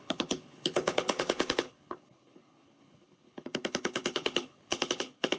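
Wooden mallet knocking a pine board down into the groove of a wooden base, wood on wood: quick runs of light knocks, about ten a second, in three spells with short pauses between.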